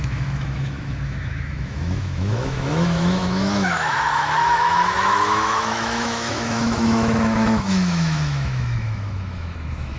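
Turbocharged square-body Volkswagen Gol launching in a drag run: the engine holds a steady note, rises as it pulls away about two seconds in, dips at a gear change, then rises again with tyre squeal before the note drops near the end.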